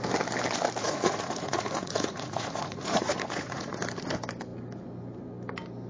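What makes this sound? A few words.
plastic bag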